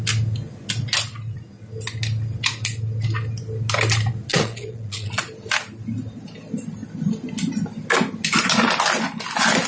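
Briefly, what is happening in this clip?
Scattered clicks and knocks of a plug-in power adapter and cables being handled and pushed into a wall socket, over a low steady hum.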